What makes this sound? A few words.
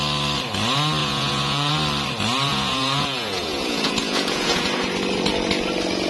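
chainsaw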